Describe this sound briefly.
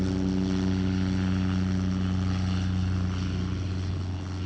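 Propeller-aircraft piston engine running steadily.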